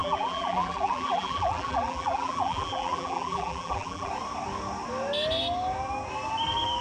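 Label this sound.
siren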